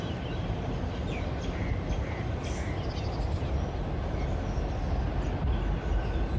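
A distant diesel train running away along the track, a steady low rumble, with a few bird chirps over it about halfway through.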